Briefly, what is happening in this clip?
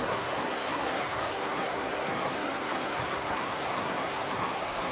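Creek water rushing over and between boulders in a small cascade.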